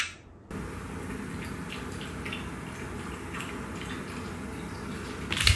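Steady low room noise with a few faint ticks, after a short sharp click a third of half a second in; near the end a yoga mat is flung open and unrolled, a loud whoosh and flap that is the loudest sound.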